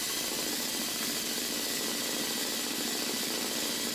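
Twister 2 R/C helicopter's electric motor and main rotor running steadily under throttle, a constant high whine with rotor whoosh. The rotor is out of balance and wobbling, which the owner says definitely needs balancing.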